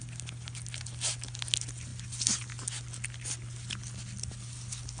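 Three-week-old Labrador puppies' mouths smacking and clicking irregularly close to the microphone as they suckle and mouth, over a steady low hum.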